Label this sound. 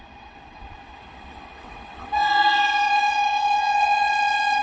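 train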